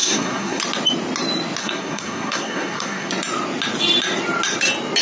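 A spoon repeatedly tapping and scraping against a glass bowl, light clinks about two to three a second, as cornflour is knocked out of the bowl into a batter bowl.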